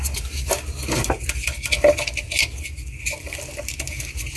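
Light plastic clicks and rustling from a wiring-harness connector and wires being handled, with one sharper click about two and a half seconds in.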